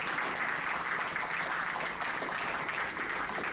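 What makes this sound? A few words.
applause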